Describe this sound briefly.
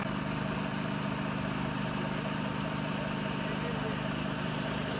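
Vehicle engine idling steadily: a constant low hum with a higher whine on top.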